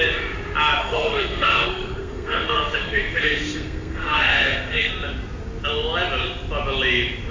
the steve henshaw gold cup 2022 ... 600 group one practice ... dpa 4060s clipped to bag to zoom h5 ... red-flagged then immediate start ...